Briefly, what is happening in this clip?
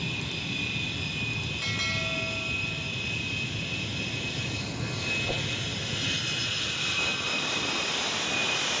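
Ilyushin Il-76TD cargo jet's four turbofan engines running as it taxis past: a steady high whine over a jet roar.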